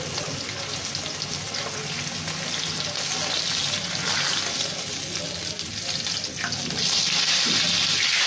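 Chicken piece shallow-frying in hot oil in a wok, sizzling steadily as a metal spatula works it. The sizzle gets much louder about six and a half seconds in, as the spatula lifts the piece.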